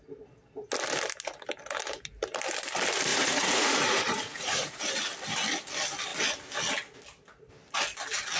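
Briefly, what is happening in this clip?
Plastic bag of dry pasta being handled.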